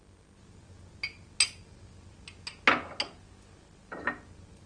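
Light clinks of kitchen glassware and a small ceramic plate knocking together, about seven sharp taps with a brief ring, as melted beeswax salve is put on a cold plate to test whether it sets. The loudest clink comes near the middle.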